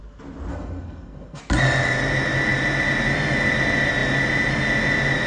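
Brushless motors of a small FPV cinewhoop drone spinning up suddenly about one and a half seconds in, then idling on the ground with a steady high whine and low hum: the drone is armed and ready for takeoff.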